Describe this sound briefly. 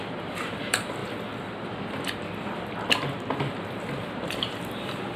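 A person eating rice, dal and curry with her hand from a metal plate: mixing the food by hand and chewing, with irregular short clicks over a steady background hiss.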